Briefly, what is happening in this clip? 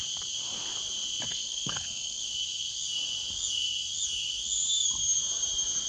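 Steady, high-pitched chorus of tropical rainforest insects, with irregular footsteps on the forest floor.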